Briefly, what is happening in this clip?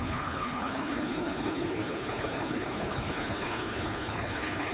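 F-35 Lightning II fighters' single turbofan jet engines running as the jets taxi.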